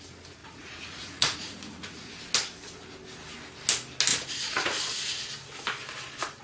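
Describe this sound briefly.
Cardstock being folded and creased by hand on a wooden tabletop: a few separate sharp taps and crackles.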